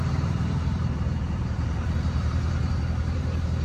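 Pickup truck engine running with a steady, deep rumble as the truck drives past towing a trailer.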